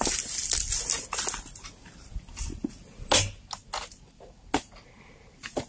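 Oil palm fruit bunches rustling and crackling as they are shifted and strapped down with a rubber cord on a motorcycle's wooden cargo rack. Scattered clicks follow, with one sharp knock about three seconds in.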